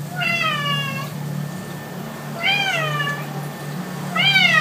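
Domestic cat meowing three times, each meow rising then falling in pitch, about a second apart, the last one the loudest. The meows are the cat begging to be taken outside for a walk.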